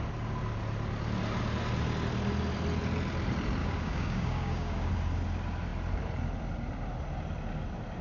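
Distant locomotive-hauled passenger train approaching: a steady low rumble, with a rushing noise that swells between about one and five seconds in.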